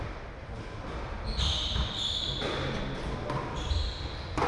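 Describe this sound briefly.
Squash rally in a walled court.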